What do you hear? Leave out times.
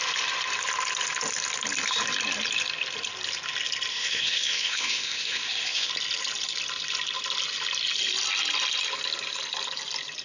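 Chicken broth poured in a steady stream from a measuring cup into a stainless steel stockpot of sautéed onions, splashing into the liquid already in the pot.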